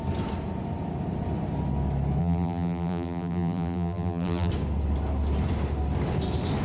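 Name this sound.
bus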